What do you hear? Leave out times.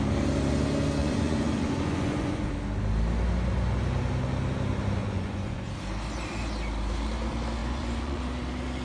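Mack dump truck's diesel engine pulling a loaded trailer, its pitch climbing and dropping again and again as the driver works up through the gears of the manual 10-speed.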